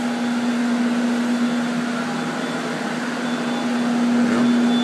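Drying fans running with a steady hum and rush of air, set out to dry a flooded building whose carpets and drywall have been stripped out.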